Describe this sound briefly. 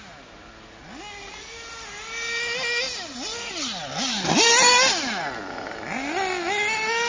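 1/8-scale RC off-road buggies (Mugen MBX7, Losi 8ight 2, Sworkz) running around the track, their motors revving up and down with pitch rising and falling sharply as they accelerate and brake.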